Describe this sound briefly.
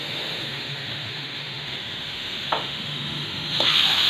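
Mee goreng noodles frying in a wok: a steady sizzle, with the metal wok spatula scraping and clanking against the pan as the noodles are tossed.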